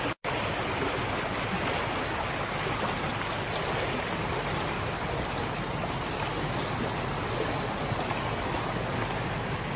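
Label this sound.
river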